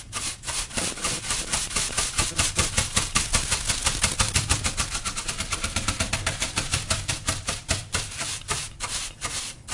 Sound effects > Objects / House appliances
using paint brush to make perc sounds and beats